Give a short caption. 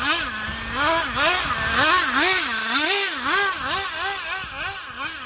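Nitro engine of a Traxxas Nitro 4-Tec RC car running while the car is drifted.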